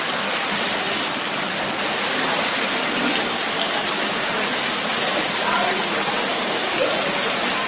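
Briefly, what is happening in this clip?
Steady rushing splash of a water jet pouring from a curved metal spout into a shallow pool.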